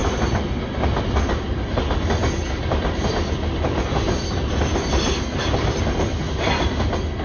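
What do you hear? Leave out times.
Covered hopper cars of a freight train rolling past close by, with a steady rumble and an irregular clatter of wheels over rail joints.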